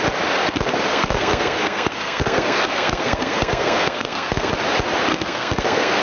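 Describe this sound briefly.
Lesli 'Midnight Special' firework battery (cake) firing.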